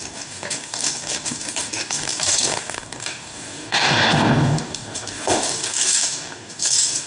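Small metallic clicks and ticks of a Robertson screwdriver tightening a terminal screw on a duplex receptacle, then handling noise of the receptacle and its wires, with a louder rustle about halfway through.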